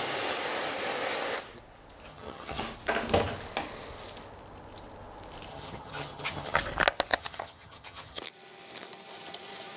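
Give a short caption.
SainSmart Genmitsu 3018 CNC engraver milling plywood.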